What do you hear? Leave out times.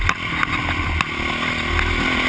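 Honda CRF450X's single-cylinder four-stroke engine pulling the dirt bike along a rough trail, its pitch rising and falling as the throttle opens and closes.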